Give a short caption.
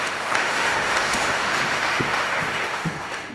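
Audience applauding.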